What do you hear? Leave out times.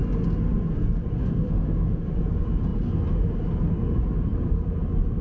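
Airbus A319 jet engines spooling up for take-off, heard from inside the cabin.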